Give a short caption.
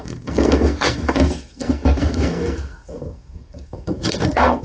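Irregular knocks, clicks and rubbing: handling noise as the camera is moved about, with a few sharp taps and short low rumbles. The vacuum is not yet running.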